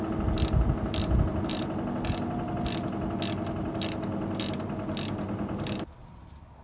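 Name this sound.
ratchet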